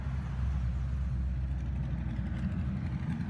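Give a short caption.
Loud, deep engine rumble of drag cars driving past one after another, with revving.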